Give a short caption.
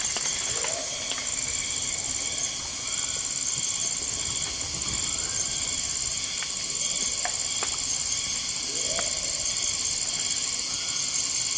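Tropical forest ambience.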